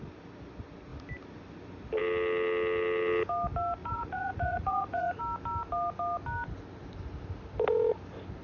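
A telephone dial tone plays for about a second from a cordless phone handset, then cuts off as a quick string of about a dozen touch-tone (DTMF) digit beeps is sent. After a pause and a short beep, a three-step tone rising in pitch begins near the end: the special information tone that comes before an intercept recording.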